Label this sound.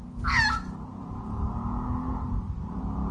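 magpie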